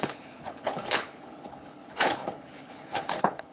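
Cables being unplugged from a desktop computer: several irregular clicks and knocks as plugs and connectors are pulled out and handled.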